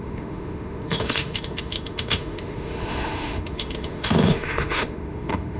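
Scissors snipping in a quick run of short clicks as a craft piece is trimmed, followed by a soft rustle and one louder knock about four seconds in.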